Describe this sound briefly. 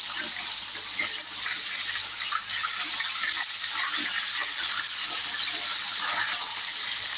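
Hot cooking oil sizzling faintly.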